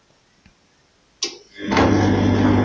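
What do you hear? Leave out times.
Arçelik front-loading washing machine in the wash phase, its drum turning laundry through soapy water: a steady motor hum with water swishing and small irregular knocks.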